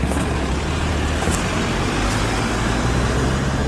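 Hyundai Tucson SUV driving slowly past and pulling away: a steady low engine and tyre rumble, with no siren sounding.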